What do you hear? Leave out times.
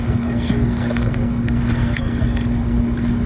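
Scattered light clicks and taps of a hose end's metal coupling being handled against a plastic hose reel's inlet fitting.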